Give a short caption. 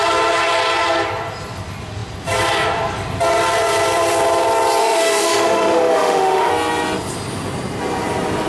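Norfolk Southern SD60M diesel locomotive approaching with a low engine rumble.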